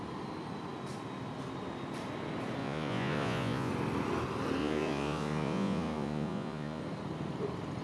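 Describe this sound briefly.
Street traffic.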